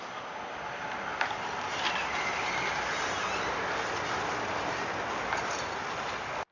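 Vienna ULF low-floor tram passing close by on street track, its wheels rolling on the rails and growing louder as it goes past, with a couple of sharp clicks and a faint high whine. The sound cuts off suddenly near the end.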